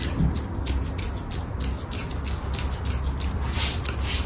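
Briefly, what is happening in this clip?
Barber's hair-cutting scissors snipping hair held up on a comb.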